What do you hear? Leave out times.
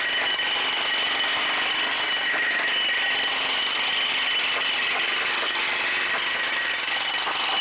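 Air-powered jackhammer running continuously as it breaks up sidewalk concrete, with a steady high whine over the hammering.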